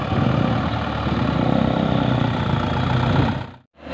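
Diesel engine of a Mitsubishi Fuso light truck running steadily as it drives slowly with a combine harvester loaded on its bed; the sound fades out quickly just before the end.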